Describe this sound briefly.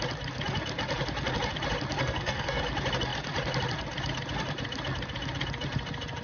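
Longarm quilting machine stitching steadily, its needle and ruler foot moving up and down in a fast, even rhythm as the head is guided along an acrylic ruler.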